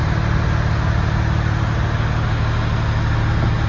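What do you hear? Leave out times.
MAN TGX 26.480's common-rail straight-six diesel idling steadily in neutral, heard from inside the cab as a low, even running sound.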